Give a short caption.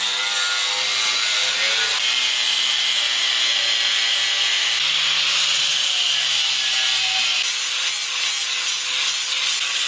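Angle grinder fitted with a sanding disc taking material off a teak spear shaft: a steady motor whine under a loud grinding hiss of abrasive on wood.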